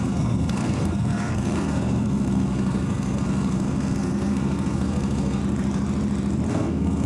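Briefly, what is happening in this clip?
Indian Scout Bobber's V-twin engine breathing through short aftermarket slip-on mufflers, firing up and idling loud and lumpy. It gets a few quick throttle blips.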